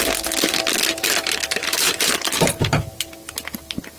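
Plastic Play-Doh Soft-Pack pouch crinkling and crackling as it is handled: a quick, irregular run of crackles that thins out in the last second or so.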